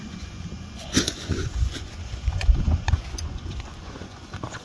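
A spoon working in a rehydrated camp meal pouch: scattered light clicks and knocks, a few louder ones around the middle.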